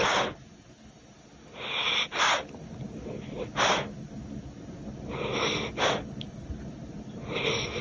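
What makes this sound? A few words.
dog breathing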